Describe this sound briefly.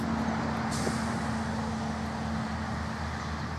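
Vehicle engine and road traffic noise, a steady hum with low droning tones.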